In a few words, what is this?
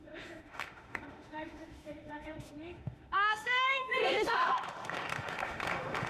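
cheering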